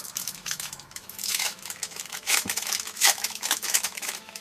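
Foil wrapper of a Pokémon Sun & Moon booster pack being torn open across its top and crinkling in the fingers, in a series of short rips and crackles.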